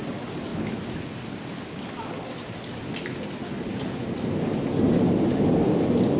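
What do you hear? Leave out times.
Steady rain with thunder rolling again and again: long low rumbles build and fade.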